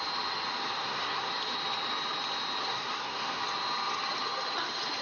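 Sludge dewatering press running: a steady mechanical hiss and drone with high, steady whining tones.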